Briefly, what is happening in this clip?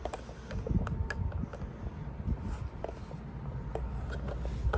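A small screwdriver clicking and scraping against the plastic housing of a SpectrAlert Classic alarm as it is worked into the seam to pry the case open. Irregular sharp ticks, with a few soft low bumps from handling.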